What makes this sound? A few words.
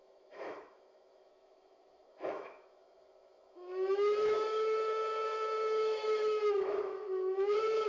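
model locomotive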